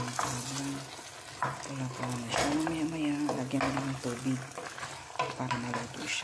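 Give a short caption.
Pork and taro chunks sizzling in a stainless steel pot, a steady hiss.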